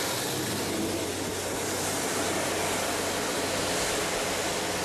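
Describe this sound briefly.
Class 150 Sprinter diesel multiple unit running away along the line. The drone of its underfloor diesel engines and the rumble of its wheels fade steadily as it recedes.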